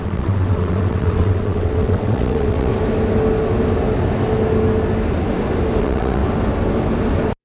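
Busy city-street background noise: a steady rumble of passing traffic with a faint steady hum, cutting off suddenly to silence near the end.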